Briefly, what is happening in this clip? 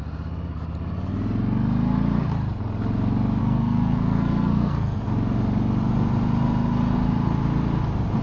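Harley-Davidson Street Bob's Milwaukee-Eight 107 V-twin, breathing through a Miller aftermarket exhaust, pulling away and accelerating.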